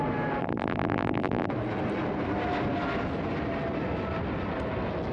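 Boeing 777F freighter's twin GE90 turbofan engines climbing out after takeoff directly overhead: loud, steady jet engine noise with a whine that slowly falls in pitch as the plane passes and moves away.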